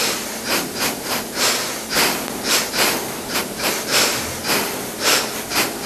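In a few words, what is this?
air noise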